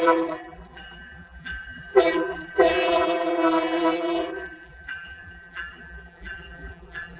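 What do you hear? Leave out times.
Diesel locomotive air horn sounding as the train passes close by: long, long, short, long, which is the grade crossing signal.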